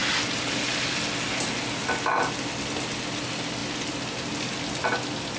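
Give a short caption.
Spatula scraping cooked cauliflower and mushroom out of a wok into a ceramic serving dish: a few short scrapes and soft knocks.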